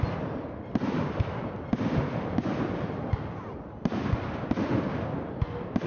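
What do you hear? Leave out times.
Aerial firework shells bursting in quick succession.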